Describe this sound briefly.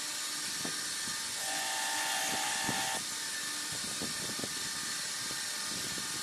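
Belt grinder running steadily while the steel blade of a forged chopper is ground against the belt.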